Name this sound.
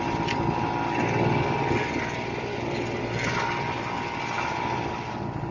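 snowmobile engine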